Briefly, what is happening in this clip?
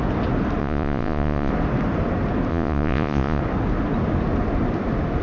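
Steady low rumbling outdoor background noise, with a couple of faint short ticks.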